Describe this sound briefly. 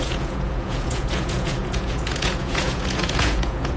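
A wad of banknotes handled and flipped through by hand.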